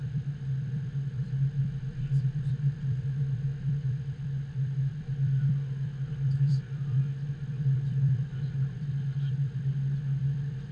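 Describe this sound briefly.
Steady flight-deck noise of a Boeing 777-200 taxiing: a loud, even low hum with a fainter steady high whine.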